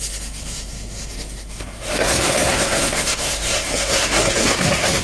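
Salt mill being twisted, a fast gritty grinding that gets louder about two seconds in.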